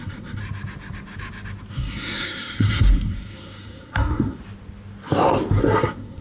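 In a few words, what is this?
sharpening stone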